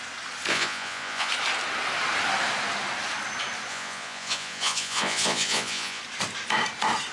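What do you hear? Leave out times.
A cleaver chopping through a raw fish on a wooden chopping block, cutting it into thick steaks: sharp knocks of the blade on the wood, coming irregularly and often in quick runs of two or three.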